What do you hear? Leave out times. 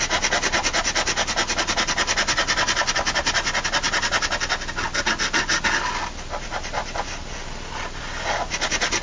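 Charcoal pencil scratching on primed canvas in quick, short hatching strokes, faint.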